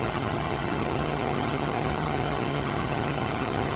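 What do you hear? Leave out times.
Inside a 2002 MCI D4000 coach under way: its Detroit Diesel Series 60 engine running with steady road and tyre noise in the cabin.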